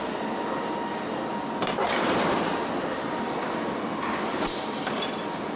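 Car-factory assembly-line noise: a steady machinery hum. A clack and a short burst of compressed-air hiss come about one and a half seconds in, and a sharper clack with a brief hiss a couple of seconds later, from the pneumatic door-handling rig.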